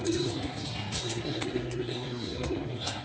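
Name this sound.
pigeon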